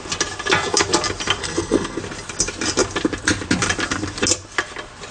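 Many small, irregular clicks and taps in quick succession, as of objects being handled; the stand mixer is not yet running.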